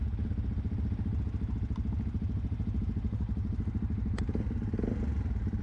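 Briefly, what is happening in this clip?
ATV engine idling.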